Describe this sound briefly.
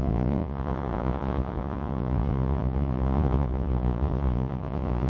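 Airflow buffeting a paraglider pilot's camera microphone in flight: a loud, steady, low rush of wind with small swells and dips.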